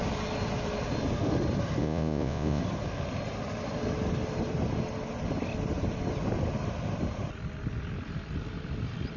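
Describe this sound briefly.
Mahindra 595 DI Turbo tractor's diesel engine running under load while it drags a rotary tiller through wet paddy-field mud.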